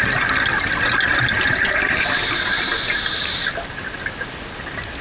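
Scuba diver breathing through a regulator underwater: a bubbly, crackling exhale, then about two seconds in a steady hissing inhale with a thin whistle, lasting about a second and a half.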